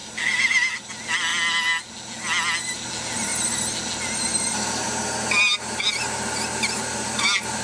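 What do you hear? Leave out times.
Flexible-shaft rotary tool grinding a foam ski-boot footbed to bevel its edge and cut a channel for a heater cable.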